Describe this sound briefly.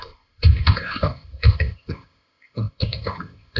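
Computer keyboard being typed on: about a dozen short, uneven keystrokes.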